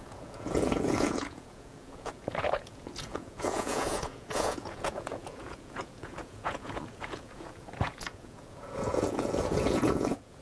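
Broth of a noodle soup being slurped straight from a large bowl, in two long slurps about half a second in and again near the end, with chewing and wet mouth clicks between them.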